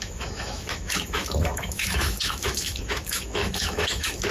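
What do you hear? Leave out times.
A person chewing and biting mouthfuls of rice and dal mixed with crispy shredded potato fry, with many small crunches and wet mouth clicks. Fingers mixing the food on a steel plate add a few louder squelching swells.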